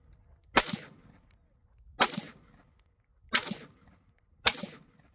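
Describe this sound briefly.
AR-style rifle chambered in 7.62x39 firing single shots, semi-automatic.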